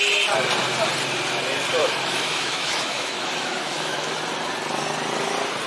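Steady low hum of a vehicle engine running, with faint voices in the background.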